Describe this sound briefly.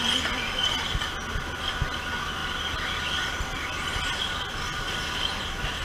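Radio-controlled off-road cars running on a dirt track: a steady high-pitched motor whine.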